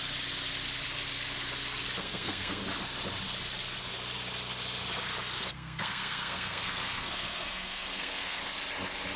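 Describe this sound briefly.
Pressure washer lance spraying water onto brick paving, a steady hiss with the machine's engine running underneath.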